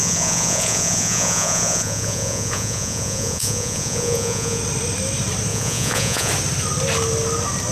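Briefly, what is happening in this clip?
Insects trilling steadily at a high pitch.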